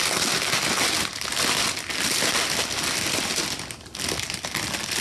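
Small plastic bags of diamond-painting drills crinkling and rustling as they are handled and sorted through, in irregular crackles that are loudest in the first half.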